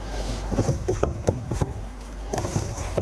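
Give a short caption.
Hands kneading and squeezing potato gnocchi dough in a stainless steel bowl, making irregular soft knocks and squishes as the dough is pressed against the metal, over a steady low hum.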